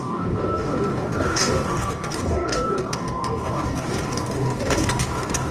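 Domestic pigeons cooing, with a sharp click about one and a half seconds in and a few more clicks near the end.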